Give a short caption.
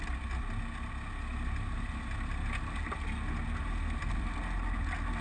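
Land Rover Defender running low and steady as it drives slowly over a rough, rutted track, heard from inside the cab.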